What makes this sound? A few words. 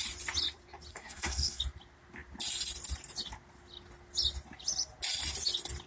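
swing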